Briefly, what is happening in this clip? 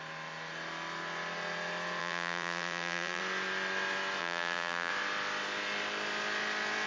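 Opel Calibra 16v 4x4's four-cylinder engine pulling hard under throttle, its pitch climbing slowly.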